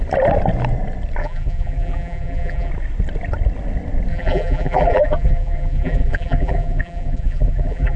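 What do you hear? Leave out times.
Underwater sound through a GoPro waterproof housing just below the surface: muffled water gurgling and sloshing, with irregular sharp clicks and pops over a steady hum.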